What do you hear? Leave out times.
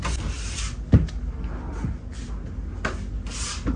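Hands pressing and slapping dough pieces flat on a steel worktable.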